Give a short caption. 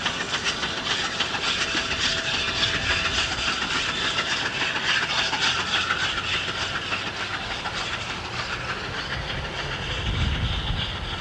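K-36 2-8-2 narrow-gauge steam locomotive no. 484 sounding its steam whistle, several tones together, in a long, long, short, long pattern: the grade-crossing signal.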